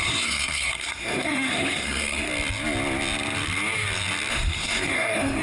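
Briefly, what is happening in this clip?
Motocross bike engine heard from on board, revving hard and dropping back again and again as the rider accelerates, shifts and backs off through turns, with a few sharp knocks from the bike over the rough track.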